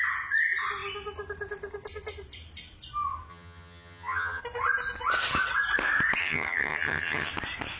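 Caged songbird singing loudly. It gives a run of repeated whistled notes and a fast rattling trill, pauses briefly about three and a half seconds in, then resumes with a busier stretch of whistles mixed with rapid clicking notes.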